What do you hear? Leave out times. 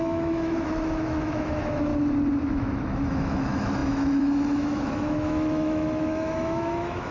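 1000cc sportbike engine at high revs under sustained hard riding on a race track. The pitch holds high and dips and climbs again several times as the rider rolls off and gets back on the throttle through corners.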